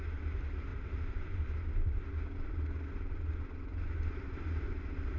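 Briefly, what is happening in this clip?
Dual-sport motorcycle engine running under way on a dirt track, with wind rumbling on the camera microphone.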